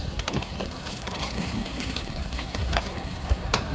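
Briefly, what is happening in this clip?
Road bikes setting off, with scattered, irregular mechanical clicks from their drivetrains and cleats over a low steady rumble.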